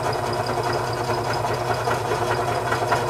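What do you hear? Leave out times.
Benchtop drill press motor running with the spindle turning freely, a steady hum with a high whine over it, while the bit is lifted out of the bolt being drilled out.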